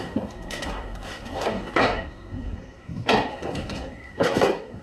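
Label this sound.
motorcycle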